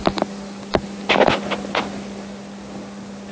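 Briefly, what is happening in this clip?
A steady electrical-sounding hum, with irregular sharp clicks and knocks in small clusters. The knocks are the loudest sounds.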